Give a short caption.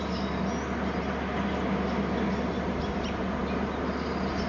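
Bald eagles calling in short, high-pitched chittering notes, faint and on and off, over a steady low rumble of background noise.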